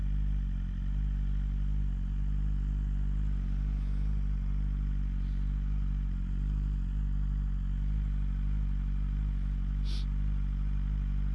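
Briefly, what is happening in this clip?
BMW S1000RR's inline-four engine idling steadily.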